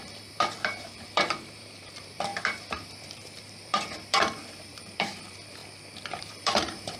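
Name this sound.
stirring pot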